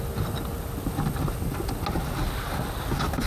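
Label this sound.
cardboard box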